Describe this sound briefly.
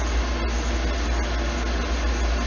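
Steady whirring machine noise with a deep low rumble and an even hiss, unbroken and without any rhythm, from the powered-up CNC mill.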